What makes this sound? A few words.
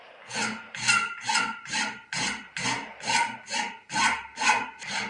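file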